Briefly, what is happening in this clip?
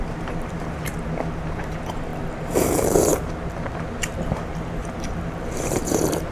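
Someone eating pho: chewing and small clicks of chopsticks and spoon against the bowl.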